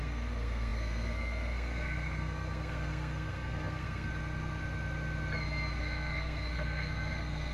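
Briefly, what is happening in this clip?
John Deere tractor's diesel engine running steadily under way, with a high whine over it.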